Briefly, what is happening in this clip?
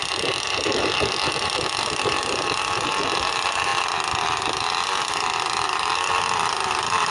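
Modified Zenoah two-stroke petrol engine of an Insane Cat Gen 2 RC catamaran running at high revs, its pitch holding.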